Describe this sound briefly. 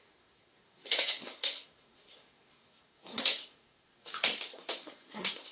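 Two Yorkshire terriers play-fighting: several short bursts of scuffling with claws skittering on a wooden floor, separated by brief pauses.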